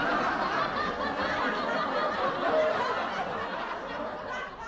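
Loud, continuous laughter that fades a little near the end.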